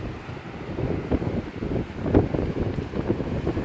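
Strong wind buffeting the microphone in uneven gusts, with surf breaking on a rocky shore underneath.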